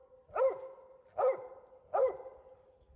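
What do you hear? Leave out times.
Mountain Cur squirrel dog tree-barking.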